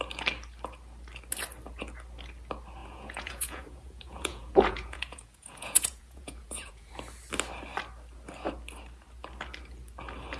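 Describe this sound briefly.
Close-up chewing of a crunchy mouthful, with irregular crisp crunches between quieter chewing.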